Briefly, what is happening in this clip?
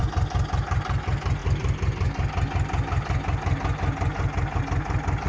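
Ursus C-330's two-cylinder diesel idling steadily through a flat fish-tail exhaust stack, with even, regular exhaust beats. On this stack it runs much quieter.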